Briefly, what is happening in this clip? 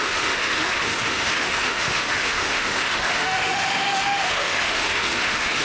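An audience applauding steadily.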